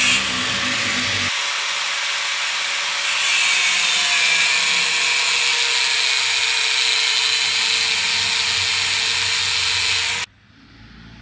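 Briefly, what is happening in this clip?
Small grinder with a cut-off disc cutting a small piece of mild steel held in a vise: a steady, high-pitched grinding hiss over the motor's whine, which dips briefly in pitch as the disc bites.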